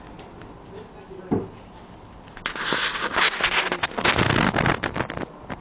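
Front-loading washing machine running with its drum turning, a low steady sound throughout. From about three seconds in, for two and a half seconds, a louder stretch of crackling and scratching with many small clicks.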